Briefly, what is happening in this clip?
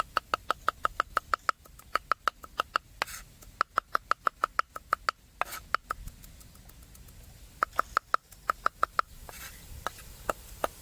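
A cleaver rapidly chopping garlic on a wooden chopping board.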